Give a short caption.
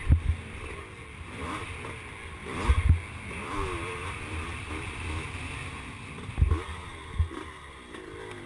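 1978 Husqvarna CR390 single-cylinder two-stroke motocross engine under hard racing throttle, its pitch rising and falling again and again through the gears. Several short low thumps break in along the way.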